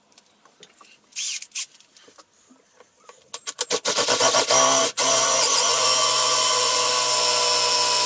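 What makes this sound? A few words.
power drill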